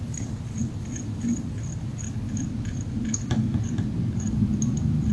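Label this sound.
thread winding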